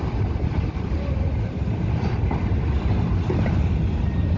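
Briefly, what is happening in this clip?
Container flat wagons of a freight train rolling past close by: a steady rumble of steel wheels on the rails, with clicks and knocks as the wheels pass over the rail joints.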